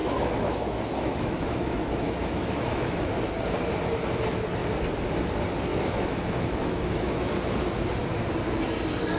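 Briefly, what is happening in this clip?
MTR K-Train electric multiple unit running into the station and passing close by, with steady wheel-on-rail running noise throughout.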